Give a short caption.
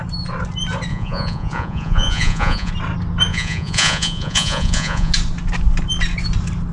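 Several dogs jostling at a chain-link gate: scattered clicks, knocks and rattles.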